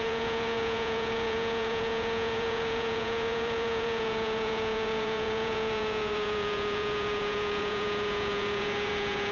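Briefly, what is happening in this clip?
RC P-51 Mustang model's motor and propeller heard up close from a camera mounted on the plane, a loud steady whine.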